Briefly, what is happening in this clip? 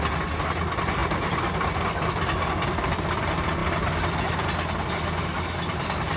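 Crawler bulldozer's diesel engine running steadily under load while pushing soil.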